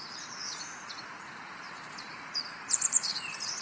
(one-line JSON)
{"title": "OHRBERG PARK, Hameln - Bird Sounds (Sound Recording Of Birds In The Park)", "date": "2021-04-20 12:07:00", "description": "Nice sunny and warm afternoon in the Ohrberg Park and birds were very happy and their voices show that! Mostly in the park are \"Common Chaffinch & Willow Warbler\" birds.\nTascam DR100-MKIII Handheld Recorder\nMikroUSI Omni directional Stereo Matched Microphones", "latitude": "52.07", "longitude": "9.35", "altitude": "103", "timezone": "Europe/Berlin"}